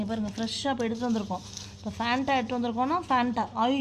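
A woman speaking, her voice continuing throughout with only brief pauses.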